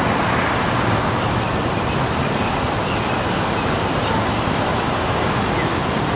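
Steady outdoor ambient hiss with a few faint, scattered bird chirps.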